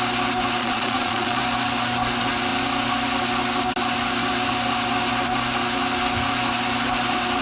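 Electric drum carder (Strauch Mad Batt'r) running with its motor turning the drums: a steady, unchanging machine hum, with one very brief dropout a little over three and a half seconds in.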